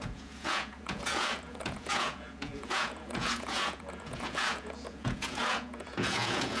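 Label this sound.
drywall knife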